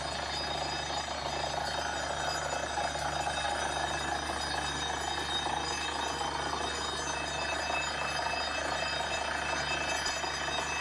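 Truck-mounted borewell drilling rig running under load while drilling: a loud, steady mechanical drone with thin high whining tones and an even pulsing beat, as wet rock cuttings and water are blown out of the bore.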